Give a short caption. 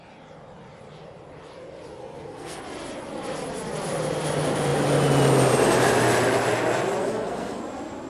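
A twin-engine jet airliner flying overhead.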